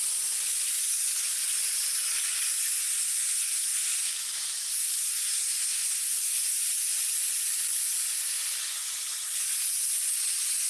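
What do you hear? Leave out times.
Norfolk & Western 611, a J-class 4-8-4 steam locomotive, venting steam at its cylinders with a loud, steady hiss that eases briefly a few times.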